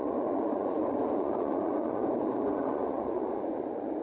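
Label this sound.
wind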